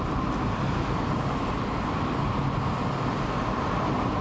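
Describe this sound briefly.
Car driving, with road and wind noise heard from inside the car.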